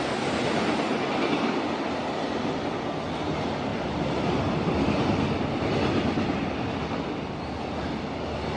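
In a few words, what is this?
freight train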